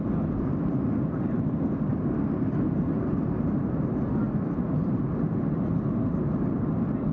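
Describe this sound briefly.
Boeing 757-300 jet engines at takeoff power, heard inside the cabin: a loud, steady low roar mixed with rushing air as the airliner leaves the runway and climbs.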